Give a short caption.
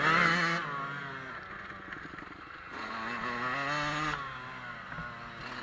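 Yamaha YZ125 two-stroke dirt bike engine heard from on the bike, revving up and easing off over and over as it is ridden along a dirt trail, the pitch climbing and dropping with each burst of throttle.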